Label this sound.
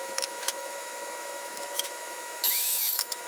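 miter saw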